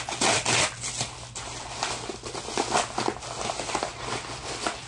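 Mail packaging rustling and crinkling as it is handled and opened by hand, with a burst of louder rustles in the first second and then quieter scattered crinkles and clicks.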